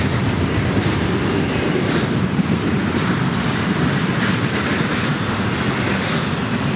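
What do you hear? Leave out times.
Double-stack intermodal freight train's loaded well cars rolling past: a steady rumble of steel wheels on rail with a regular clickety-clack of the wheelsets.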